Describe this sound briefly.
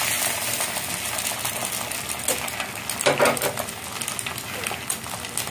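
A spoon clicks and scrapes as oil is spread on a hot flat tawa.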